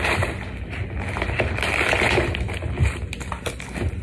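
Paper seed packets being handled and sorted, giving an irregular crinkling rustle with scattered small crackles that is busiest about halfway through.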